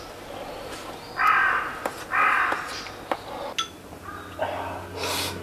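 A crow cawing twice, about a second apart, with a few short clicks around the calls.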